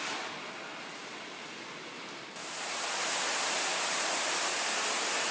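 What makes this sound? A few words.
train wash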